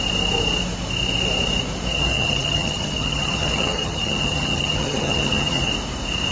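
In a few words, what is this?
cricket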